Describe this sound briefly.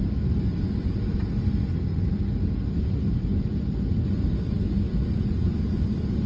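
Steady low rumble and hum inside a parked airliner's cabin, with a faint steady whine above it.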